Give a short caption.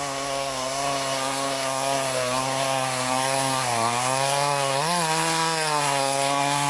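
Two gas chainsaws cold-started for a race.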